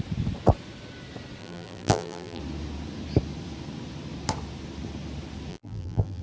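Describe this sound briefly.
Football being kicked and striking hard.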